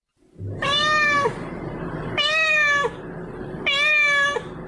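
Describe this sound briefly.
Domestic cats meowing.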